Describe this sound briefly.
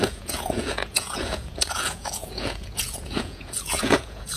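Close-miked biting and chewing of soft, snow-like freezer frost.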